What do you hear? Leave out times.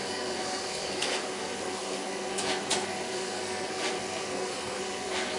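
HP Designjet 5000ps large-format inkjet printer printing.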